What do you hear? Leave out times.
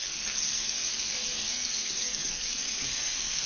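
Chicken and spice masala sizzling in oil on a tawa.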